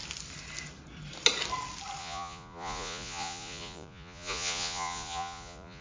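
Hand mixing and squeezing chopped greens and shellfish together on a plate: a faint, wet rustling and squishing, with one sharp click about one and a half seconds in.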